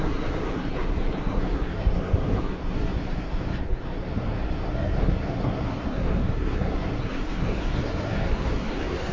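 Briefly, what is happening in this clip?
A rushing wind-and-water ambience.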